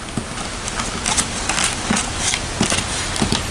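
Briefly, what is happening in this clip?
Irregular light clicks and crinkles from handling small plastic candy-kit parts: a little plastic spoon in the plastic tray and a plastic pastry bag.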